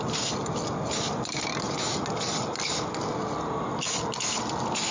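Rust-Oleum Camouflage aerosol spray paint can being sprayed in short bursts, each a hiss lasting a fraction of a second, about ten in all.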